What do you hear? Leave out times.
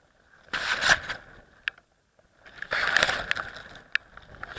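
Wind buffeting an action camera hanging from a flying kite.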